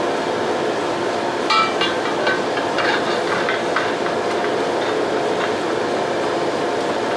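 Sword forge burning with a steady roar, with a ringing clink of the steel blade about a second in and a few lighter metallic clicks after it as the blade is worked in and out of the fire.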